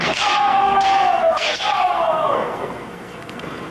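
Kendo bout: a long kiai shout, held for about two seconds and sliding slowly down in pitch, over a few sharp cracks of bamboo shinai strikes. The shout fades out about two and a half seconds in.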